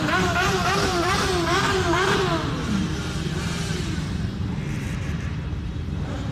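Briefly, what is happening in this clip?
A stream of motorcycles riding past at low speed, engines rumbling together.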